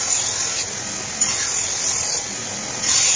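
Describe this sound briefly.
Belt grinder running while a Böhler N695 steel knife blade is ground on the belt.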